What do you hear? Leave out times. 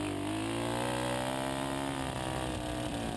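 Dirt bike engine running hard under throttle, heard close up from the bike itself.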